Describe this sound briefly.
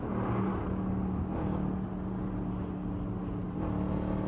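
Jeep's 5.7-litre HEMI V8 cruising at freeway speed, heard from inside the cabin: a steady engine drone under tyre and road noise, swelling briefly a few times.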